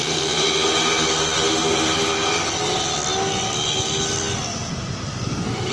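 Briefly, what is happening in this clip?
A pack of 115cc automatic racing scooters running hard around a circuit, several engines at high revs at once.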